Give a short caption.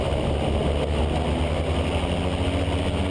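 Light propeller aircraft's engine running steadily under heavy wind noise, with the rumble of the nose wheel rolling over a grass airstrip during the landing roll.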